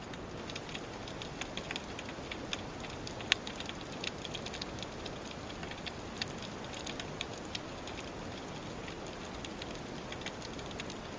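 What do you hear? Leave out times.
Underwater ambience heard through a camera housing.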